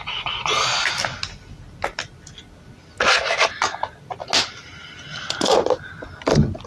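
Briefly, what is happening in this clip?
Handling noise close to the microphone.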